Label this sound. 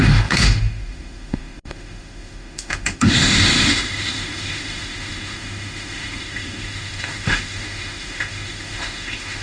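washing machine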